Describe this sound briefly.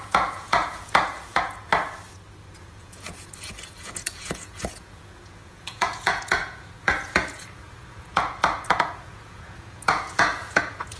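Kitchen knife chopping down through a baked lasagna in a baking dish.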